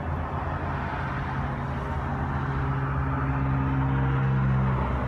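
A vehicle engine running at a steady low pitch. It grows somewhat louder about three and a half to four and a half seconds in, then eases off.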